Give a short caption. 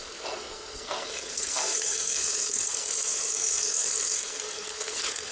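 Arc welding on a steel excavator track-roller part.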